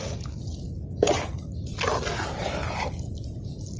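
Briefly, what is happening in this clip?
Steel spoon stirring a thick, wet rice-flour batter in a stainless steel bowl: irregular scrapes and clinks of the spoon against the bowl mixed with wet squelching, as the batter is worked smooth to break up lumps.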